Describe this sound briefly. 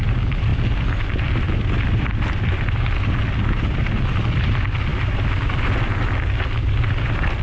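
Steady wind rumble buffeting a GoPro camera's microphone while riding a bicycle, with an even rushing noise from the ride over it.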